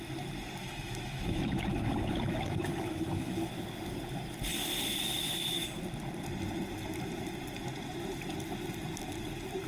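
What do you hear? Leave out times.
Scuba diver breathing through a regulator, heard through the underwater camera housing. Each breath has a short hiss as the demand valve opens on the inhale.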